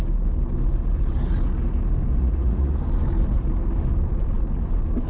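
A car driving at highway speed: steady, loud low rumble of road and engine noise.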